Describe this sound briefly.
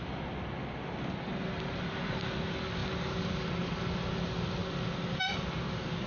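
Steady engine and road noise heard from inside a moving vehicle on a winding hill road.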